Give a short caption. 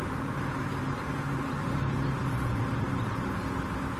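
A steady low engine hum over a constant background rumble.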